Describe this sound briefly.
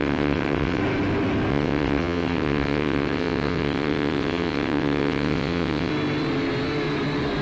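Mobile telescopic crane's engine running continuously.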